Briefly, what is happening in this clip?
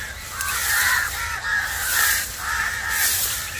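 Birds calling in a busy, irregular chatter of short calls.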